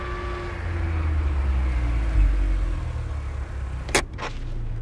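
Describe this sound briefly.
A vehicle running.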